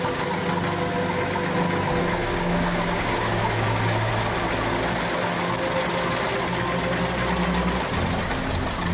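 Engines of several vintage tractors running as they drive slowly past one after another, a steady chugging whose note changes about seven and a half seconds in as the next tractor comes close.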